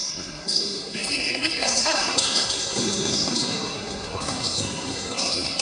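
Basketball game sounds in a large gym hall: sneakers squeaking on the court floor again and again, the ball bouncing, and players calling out, all echoing. A sharp knock comes about half a second in.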